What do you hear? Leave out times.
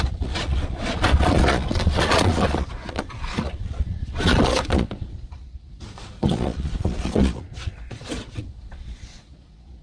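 Irregular scraping, rubbing and knocking as a new chainsaw and its packaging are handled, with sharper knocks now and then.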